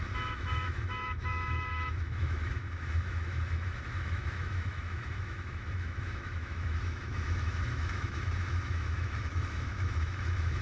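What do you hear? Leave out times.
Kawasaki motorcycle engine running steadily at road speed, with wind rushing over the camera.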